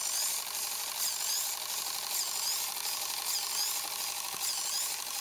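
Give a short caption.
Model live-steam plant running: a small steam-driven boiler water pump works with a rapid mechanical clatter and repeated high squeaks over a steady steam hiss.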